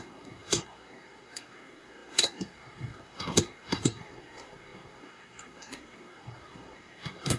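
Irregular sharp metallic clicks and clinks, a few at a time, from a half-inch drive socket wrench working on an L-head mower engine's cylinder head bolts as they are cracked loose one after another.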